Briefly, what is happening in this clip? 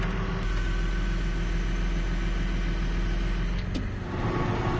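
JCB Fastrac tractor engine running steadily under load while the tractor drives and sprays, with a steady hum and whine.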